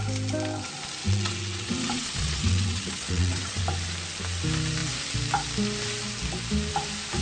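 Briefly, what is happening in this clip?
Diced onion hitting hot oil with whole spices in a saucepan and sizzling, stirred with a wooden spoon.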